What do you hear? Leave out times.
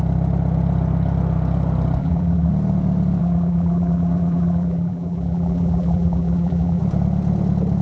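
Allis-Chalmers B tractor's four-cylinder engine running steadily as the tractor drives along.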